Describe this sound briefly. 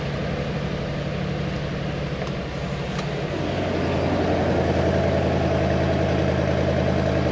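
Diesel engine of a MAN KAT1 military truck running steadily.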